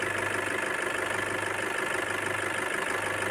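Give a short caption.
Toyota Fortuner's D-4D common-rail diesel engine idling steadily, warmed up.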